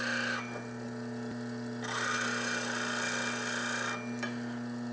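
Steel parting tool ground against a CBN wheel on a Rikon low-speed bench grinder, with the motor humming steadily throughout. The grinding hiss stops about half a second in and starts again for about two seconds in the middle as the bevel is touched to the wheel. These are light passes to bring the bevel's scratch marks to the tip.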